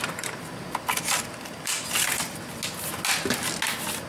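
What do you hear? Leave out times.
Plastic clips of an MSI GE70 laptop's display bezel clicking and snapping as the bezel is pried off the screen lid, many sharp clicks at uneven intervals.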